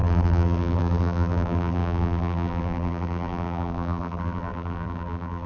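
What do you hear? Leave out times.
Road traffic noise: a continuous hiss of tyres and engines.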